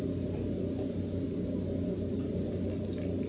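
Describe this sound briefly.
A steady low hum.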